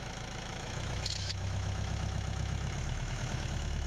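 Safari jeep's engine idling with a steady low rumble that grows louder about two and a half seconds in. A brief hiss about a second in.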